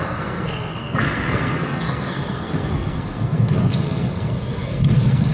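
Squash rally: short high squeaks of court shoes on the floor and a few sharp strikes of racket on ball, all faint.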